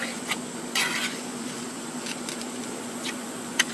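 Steel trowel scraping and tapping wet gravel-mix concrete level in a cinder block's core: a few faint, short scrapes and a sharper tick near the end, over a faint steady hum.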